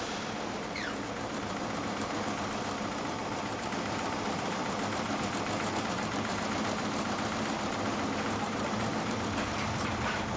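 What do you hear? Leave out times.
Building-site machinery running: a steady engine drone throughout, with a few faint knocks.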